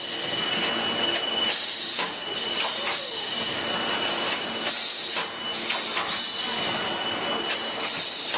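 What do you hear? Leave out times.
Automatic juice cup filling and sealing machine (SP-1220A) running its cycle: steady mechanical clatter.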